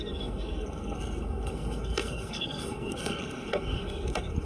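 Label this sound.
dough kneading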